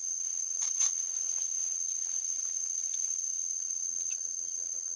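Steady high-pitched drone of rainforest insects, unbroken throughout, with a sharp click about a second in.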